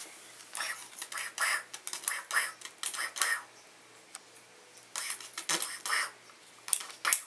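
Wheeled PVC-pipe walker carrying a kitten, rattling and clattering in short irregular bursts as its caster wheels and frame move over a hard floor, with a few sharp clicks near the end.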